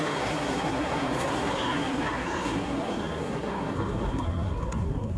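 Garbage incinerator plant machinery in the refuse bunker: the overhead grab crane runs with a steady hum and a dense mechanical noise as refuse drops from its grab. The hum fades a little before the end as a deeper rumble rises.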